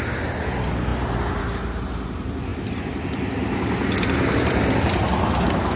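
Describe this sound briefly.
Road traffic passing by: a steady rush of tyres and engines that swells and fades as vehicles go past.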